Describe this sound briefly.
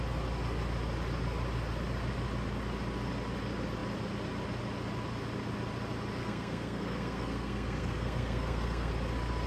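John Deere 6430 tractor's diesel engine idling steadily, with a deep, even hum that swells slightly louder and softer now and then.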